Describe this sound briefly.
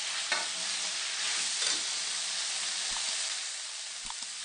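Chopped vegetables sizzling in hot oil in a metal kadai while a metal ladle stirs and tosses them, scraping and knocking against the pan.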